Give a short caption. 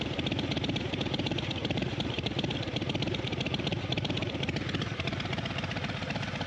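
2023 Harley-Davidson Fat Boy's Milwaukee-Eight 117 V-twin idling steadily through a newly fitted chrome Vance & Hines Big Radius 2-into-2 exhaust, which replaced the stock system and runs with a new tune.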